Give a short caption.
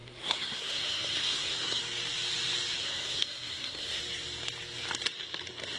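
Dry bulgur wheat pouring from its plastic packet into a bowl of water.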